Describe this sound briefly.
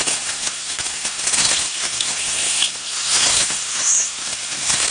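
Rustling of plastic packaging and artificial pine branches as Christmas tree ornaments are handled and hung, with occasional light clicks.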